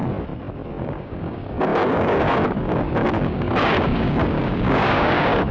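Loud wind rushing over the microphone of an onboard camera on a flying RC model airplane, rising in gusts about one and a half, three and a half and four and a half seconds in.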